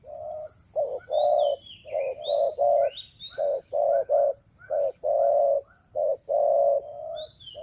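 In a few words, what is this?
dove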